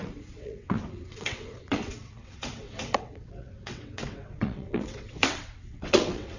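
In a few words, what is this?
footsteps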